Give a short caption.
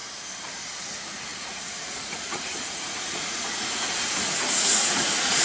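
Narrow-gauge steam locomotive No. 190 (Lyd, a 2-6-2 tank engine) hissing steam as it stands and edges slowly along.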